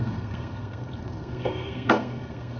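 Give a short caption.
Wooden spatula stirring and spooning thick onion-tomato masala gravy in a nonstick pan while the gravy sizzles, with a few soft knocks of the spatula against the pan.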